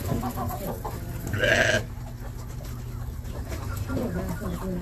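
Farmyard animals calling: one short, loud call nearly two seconds in, with softer, lower calls near the end.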